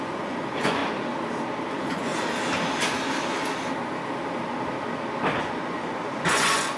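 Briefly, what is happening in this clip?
Interior of a stationary Düsseldorf Stadtbahn light-rail car standing at a stop.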